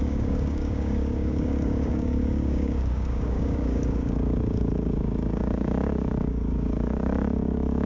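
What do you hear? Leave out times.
Trail motorcycle engine running under load on a rough track, its pitch rising and falling as the throttle opens and closes. Stones and the bike's chassis clatter and knock over the rocky surface.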